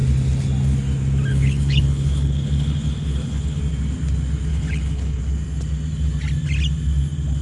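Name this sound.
rumble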